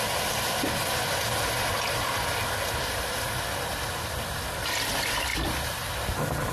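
Water bubbling and hissing in a hot cooking pot of stir-fried vegetables and whole spices, just after water has been added for cooking rice. The hiss is steady and slowly gets quieter, with a brief louder noise about five seconds in.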